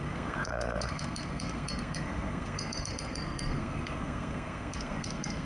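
DK 3000 spinning reel's drag clicking in three quick runs of sharp, high ticks as the spool is turned by hand against the drag. The clicker has been modified for a doubled, shrill click. A brief handling rustle comes about half a second in.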